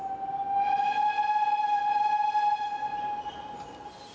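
A train's whistle: one long single-note blast of about four seconds, steady in pitch, fading away near the end.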